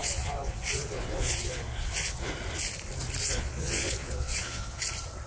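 Footsteps walking over dry fallen leaves and grass at an even pace, about two steps a second.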